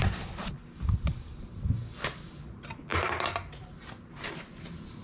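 Footsteps on a concrete floor, four low thuds under a second apart, then a sharp clatter with a brief ring and a few faint handling clicks.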